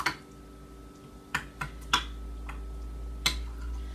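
A metal spoon stirring a thick yogurt dip in a bowl, clicking against the bowl about half a dozen times at uneven intervals.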